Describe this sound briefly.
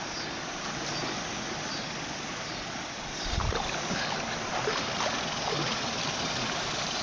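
Creek water rushing and splashing over rock ledges in shallow riffles and small spills, a steady loud rush.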